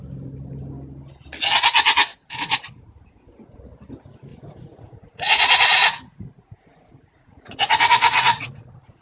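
Goats bleating loudly in turn as they squabble: a call about one and a half seconds in with a short one right after, another near the middle, and one more about seven and a half seconds in. A faint low rumble comes before the first call.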